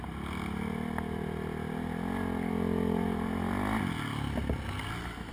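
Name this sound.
ATV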